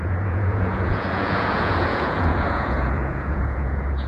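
Light propeller aircraft flying over, its engine and propeller noise with a low hum, growing to its loudest about halfway through and then easing off.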